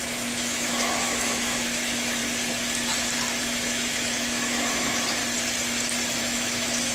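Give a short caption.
Aquarium running quietly: water bubbling and trickling with a steady low hum, and a few faint ticks.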